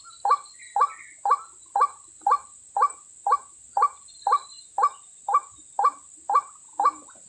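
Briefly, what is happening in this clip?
White-breasted waterhen calls.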